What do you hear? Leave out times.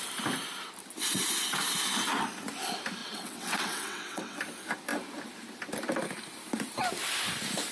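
Handling noise: rustling, scraping and scattered clicks as the camera is moved about.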